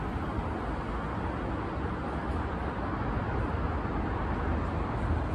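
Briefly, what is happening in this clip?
Steady road traffic noise from passing vehicles.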